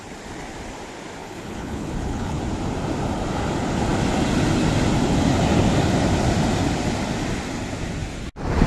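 Ocean surf breaking and washing up a sandy shore, a steady rush of water that swells in loudness over the first few seconds. It drops out abruptly for a moment near the end.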